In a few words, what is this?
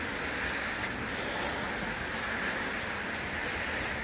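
dog brush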